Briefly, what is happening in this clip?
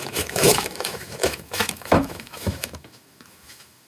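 A cardboard product box being handled, turned over and opened by hand.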